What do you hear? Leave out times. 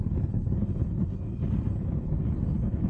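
Propane torch burning with a steady, low rushing sound as it heats sheet-metal rose pieces.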